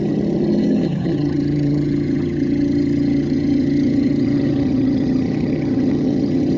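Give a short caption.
SSR 125 pit bike's small single-cylinder four-stroke engine running hard on a hill climb.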